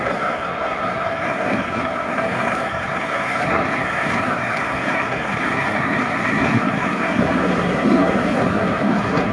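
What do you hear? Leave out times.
HO scale model freight train rolling slowly along the layout track.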